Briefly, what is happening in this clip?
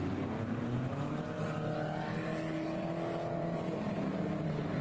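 Several banger-racing cars' engines revving and running together on the oval track, their pitches rising and falling as they accelerate and ease off.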